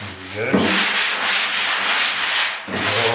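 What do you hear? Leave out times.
Hand sanding a Citroën DS metal trunk lid after dent repair: quick back-and-forth scraping strokes in several long spells, with a couple of sharp knocks in between. The sanding shows up the spots that are still low.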